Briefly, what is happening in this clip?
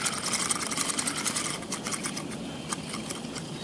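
Spinning reel being cranked in several bursts, a fast whirr of fine clicks from the reel, as a bottom-rod line is wound in to check a bite.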